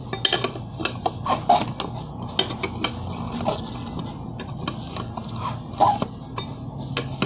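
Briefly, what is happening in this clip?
Steel tire lever clinking and scraping against a scooter's wheel rim as the tire bead is pried back onto the rim, in many irregular sharp taps.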